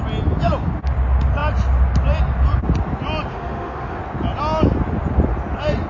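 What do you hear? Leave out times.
Indistinct voices with occasional short thuds of a soccer ball being struck during dribbling on artificial turf, over a low rumble that comes and goes.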